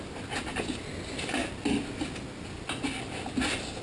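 A few faint, light clicks and taps from hands turning a Tecumseh HM80 engine's flywheel and handling the ignition coil and a folded index card while the coil's air gap is set; the two clearest clicks come about one and a half seconds in, close together.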